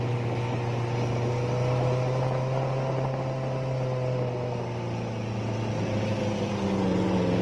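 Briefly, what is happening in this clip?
Off-road vehicle's engine running while driving, its note shifting up and down as engine speed changes.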